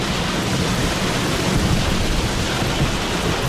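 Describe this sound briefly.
Heavy rain and strong wind beating on a vehicle in a severe thunderstorm, over a low rumble.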